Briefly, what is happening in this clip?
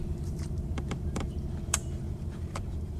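A boat's outboard engine idling with a steady low hum, while marsh birds call over it: a couple of harsh calls.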